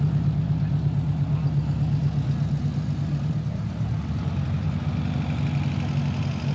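Car engines running at low speed with a steady throbbing beat as cars drive slowly past; the engine note changes about four and a half seconds in as a second car comes by.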